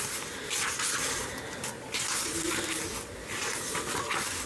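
Paper pages of a bound planner being turned by hand: several short, soft rustles and flicks about a second apart.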